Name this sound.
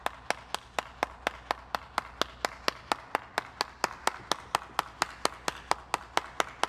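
hand clapping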